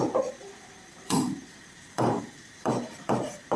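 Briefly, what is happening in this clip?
A pen knocking and tapping against a writing board as words are handwritten: about eight sharp knocks at uneven intervals, each dying away quickly.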